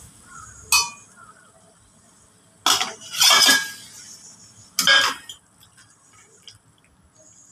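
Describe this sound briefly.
A handful of separate metal clinks and clatters of a cooking spoon against a metal kadai, with quiet between them.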